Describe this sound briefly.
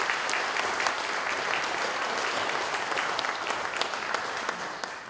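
Audience applauding.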